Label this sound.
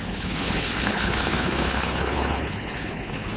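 engine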